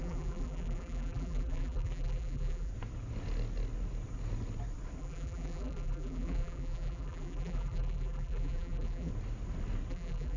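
Schwinn mountain bike rolling along a packed-dirt trail: a steady low rumble from the knobby tyres running over the ground and air rushing past the microphone.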